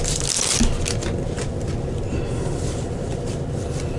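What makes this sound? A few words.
card pack wrapper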